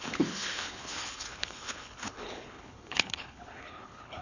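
Handling noise from a single-shot break-action shotgun: rustling, a few faint clicks, and one sharp metallic click about three seconds in as the action is broken open. No shot is fired.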